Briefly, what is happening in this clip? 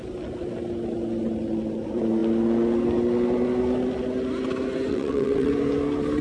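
Motorcycle engine running at speed, its pitch climbing slowly as it pulls.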